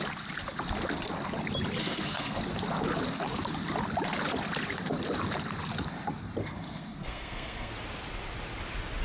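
Kayak paddle strokes in the water: repeated small splashes, drips and light knocks from the double-bladed paddle, over a low wind rumble on the microphone.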